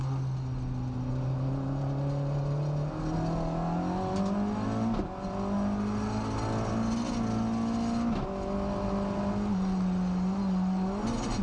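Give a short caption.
Renault Clio F2000 rally car's four-cylinder engine at full stage pace, its note climbing and falling again and again as the car accelerates, changes gear and slows for corners.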